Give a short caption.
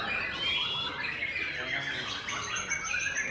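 Caged white-rumped shama (murai batu) singing: a dense, unbroken run of chirps, rapid trills and whistles.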